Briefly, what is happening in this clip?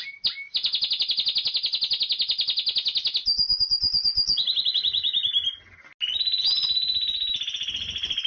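Domestic canary singing: long rapid trills and rolls alternating with series of quick chirps that slide down in pitch.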